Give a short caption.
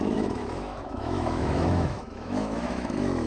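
Sherco 250 enduro dirt bike engine being ridden hard on a tight trail, revving up and falling back again and again as the throttle is worked, with knocks from the bike over roots and ruts.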